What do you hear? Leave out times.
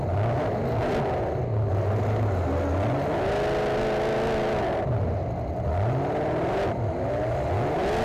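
Demolition derby truck's engine heard from inside the cab, revving hard, its pitch rising and falling over and over with brief drops between the revs.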